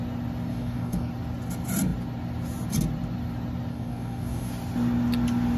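A few light knocks as the ceramic lid of a microwave kiln is set back onto its base, the two loudest about two and three seconds in. About five seconds in, a steady low hum starts.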